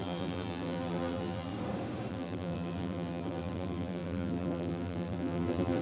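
Jet airliner engines running: a steady rushing noise with a thin high whine that slowly falls in pitch, swelling slightly near the end.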